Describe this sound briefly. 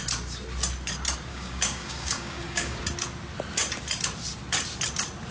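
Irregular light metallic clicks and ticks from handling a floor jack and its fittings under a truck's axle, over a low steady hum of shop machinery.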